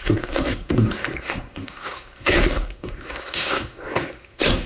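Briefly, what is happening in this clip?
Hands kneading and squeezing a thick slime mixed with clay, making irregular sticky crackles, pops and squelches.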